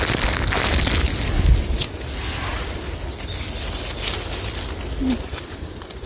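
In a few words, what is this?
handling noise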